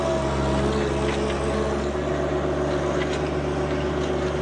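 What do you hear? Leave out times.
John Deere 1025R compact tractor's three-cylinder diesel engine running steadily as the tractor pushes a large rock ahead of its loader bucket down a dirt slope. A few light knocks sound over the engine.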